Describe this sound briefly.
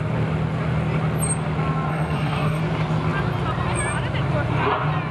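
Ferrari sports-car engines running at low speed as the cars crawl past one after another, a steady low rumble.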